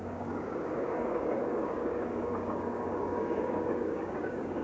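ADtranz/Bombardier DE2000 diesel-electric locomotive hauling a passenger train, a steady drone with an engine hum that grows a little louder about half a second in.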